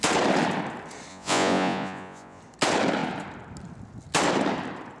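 Saiga 12 semi-automatic 12-gauge shotgun firing four shots, about one and a half seconds apart, each trailing off slowly before the next.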